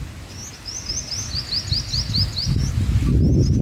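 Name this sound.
bird chicks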